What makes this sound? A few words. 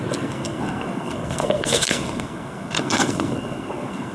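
plastic sleeve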